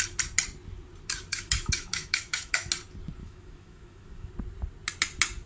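A fork beating a raw egg in a ceramic bowl: quick clicks of the tines against the bowl, about six a second. They stop for about two seconds in the middle, then a few more come near the end.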